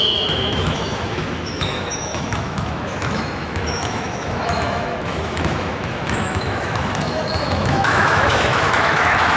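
A referee's whistle, one short blast right at the start, then a basketball being dribbled and many brief sneaker squeaks on a hardwood gym floor, with players' voices. The noise grows louder near the end.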